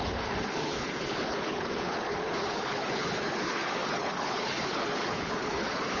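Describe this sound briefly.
Boeing 737-500's CFM56 jet engines running at taxi power as the airliner moves off.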